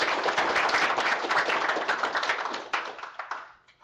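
Audience applauding, a dense patter of many hands clapping that thins out and stops near the end.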